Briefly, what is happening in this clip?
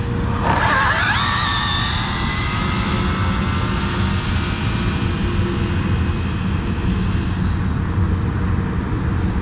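Stock Arrma Infraction V2 RC car's brushless electric motor and drivetrain whining at speed as the car shoots past and races away.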